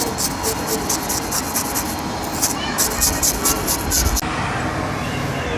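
Fingers scrubbing a snakehead fish's skin with turmeric, a quick scratchy rubbing at about five or six strokes a second, pausing briefly about one and a half seconds in and stopping about four seconds in. The rubbing strips off the fine scales and slime, which a knife cannot remove.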